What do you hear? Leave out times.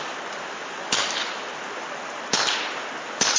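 Taurus TX22 .22 LR pistol fired through a fuel-filter suppressor with standard, non-subsonic ammunition.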